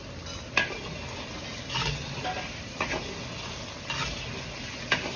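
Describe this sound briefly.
Egg and sacha sauce frying in hot oil in a large iron wok, sizzling steadily.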